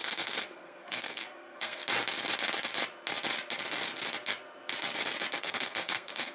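Small 110-volt inverter stick welder's arc crackling and sputtering in bursts, going out and restriking again and again. The arc will not hold long enough to run a bead. The owner puts this down to the battery power station's inverter not working well with the welder's inverter.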